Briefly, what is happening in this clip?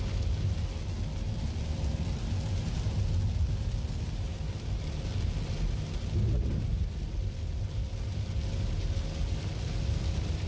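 Rainstorm: a steady wash of heavy rain noise over a continuous deep rumble.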